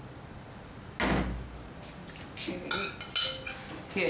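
Tableware being handled and set down on a dining table during serving: one sharp knock about a second in, then two ringing clinks of dish or serving spoon near the end.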